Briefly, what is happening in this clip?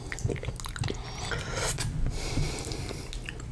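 Close-miked chewing and slurping of fettuccine noodles in a creamy sauce: wet mouth smacks and clicks throughout.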